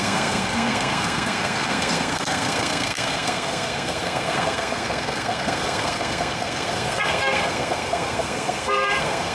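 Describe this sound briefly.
Road traffic.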